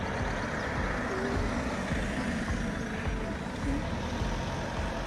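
Street traffic: a car drives past on the road, its tyres and engine swelling and fading over a steady low rumble of city traffic.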